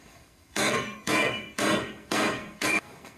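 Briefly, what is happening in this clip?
Hard metal-on-metal blows on the edge of a 5160 leaf-spring steel sword blade clamped in a vise, dinting notches into the edge. There are twelve sharp hits in three quick bursts of four, five and three, and the blade gives a short bright ring after each.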